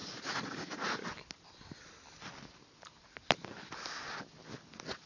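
Close handling noise: irregular rustling with scattered small clicks, and one sharp click about three and a half seconds in.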